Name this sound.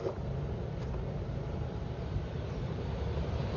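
truck engine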